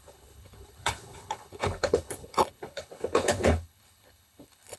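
A string of light clicks and knocks as craft supplies are handled and set down on a tabletop. It stops about four seconds in.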